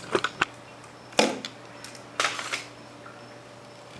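Handling noise from a camera being lifted off its tripod: a few light clicks, then two louder clattering knocks about a second and a half and two seconds in.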